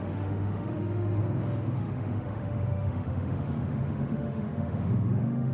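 Ferrari Roma's twin-turbo V8 running at idle, heard at its quad exhaust tips. The pitch climbs slightly near the end and then drops back.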